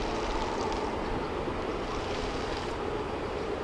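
Jet engines of a twin-engine wide-body airliner running on the runway at the start of its takeoff: a steady, even rushing noise.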